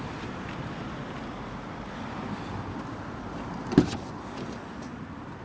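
Driver's door of a BMW 116d three-door hatchback being opened: one loud clunk of the latch about three and a half seconds in, with a lighter click near the start, over steady outdoor wind noise.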